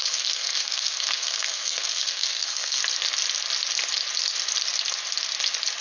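Arabic paratha frying in hot oil in a square grill pan: a steady, loud sizzle with many small crackles, starting suddenly as frying begins.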